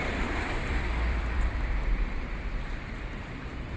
Tianxiang Rd., Taipei City - Small streets
walking in the Tianxiang Rd.Traffic Sound, Binaural recordings, Zoom H4n+ Soundman OKM II